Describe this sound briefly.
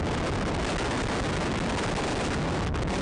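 Strong wind blowing across the microphone: a loud, unbroken rumble with no let-up.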